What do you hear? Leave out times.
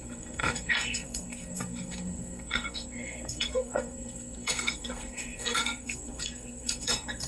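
Metal spoons and forks clinking and scraping against ceramic plates as people eat, in scattered irregular clicks.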